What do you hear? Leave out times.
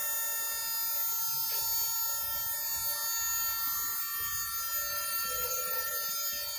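Alarm buzzer on a ship's engine control console sounding.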